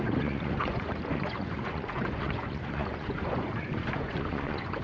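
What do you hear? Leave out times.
Water rushing along the hull of an Epic 18 sea kayak paddled at sprint pace, with paddle strokes splashing and wind buffeting the microphone.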